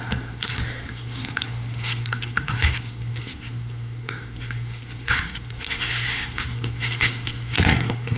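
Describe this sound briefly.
A metal pick tool scraping and clicking against a rusty retainer ring in the piston bore of an FD RX-7 cast-iron rear brake caliper as the ring is pried out, in irregular sharp ticks and scrapes over a steady low hum.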